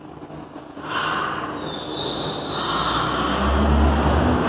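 A woman yawning on purpose, a long breathy yawn through a wide-open mouth that starts about half a second in and runs for several seconds. A low rumble sits underneath near the end.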